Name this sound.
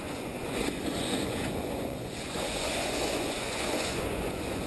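wind noise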